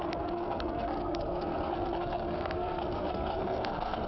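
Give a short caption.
A bicycle's knobby tyre rolling fast on asphalt beside traffic, heard from a camera mounted at the wheel: a steady loud rush of tyre and wind noise.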